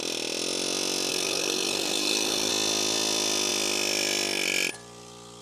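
Pneumatic air hammer running steadily against the rounded-out head of a brake caliper guide-pin bolt, cutting grooves into it so that it can be worked loose. It stops sharply about four and a half seconds in.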